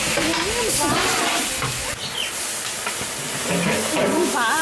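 Large cooking pan sizzling and hissing as a basketful of boiled giant taro root (maan kochu) is tipped into it. Brief women's voices sound over it twice.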